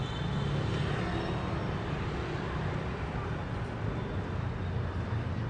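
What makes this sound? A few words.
traffic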